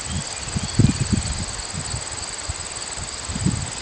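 A hand digging and scraping through crumbly rotten wood and soil: a run of low, irregular scuffs and soft thuds, loudest about a second in.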